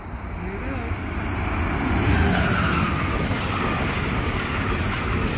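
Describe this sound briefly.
Amtrak passenger train led by an ACS-64 electric locomotive passing at speed.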